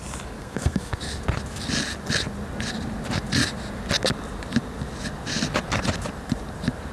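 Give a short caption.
Handling noise from a phone held against clothing: fabric rubbing over the microphone with irregular clicks and knocks.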